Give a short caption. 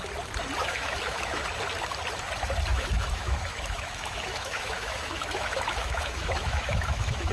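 Shallow river water flowing and trickling steadily, with irregular low rumbles underneath.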